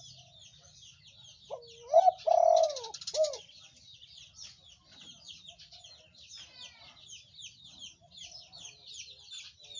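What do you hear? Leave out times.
Spotted dove cooing.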